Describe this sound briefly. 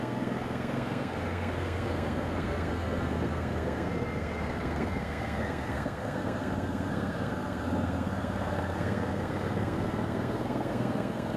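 Harley-Davidson V-twin motorcycle engine running under way, its note rising and falling as the rider rolls the throttle on and off, with a faint high whine that glides up and down.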